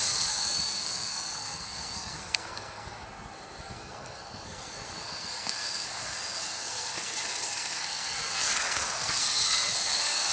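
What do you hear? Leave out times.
HPI E-Firestorm RC truck's 5700kv brushless motor and spur gears whining on full-throttle runs.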